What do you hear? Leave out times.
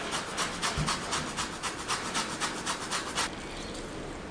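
Orange peel being grated on a flat metal zester grater.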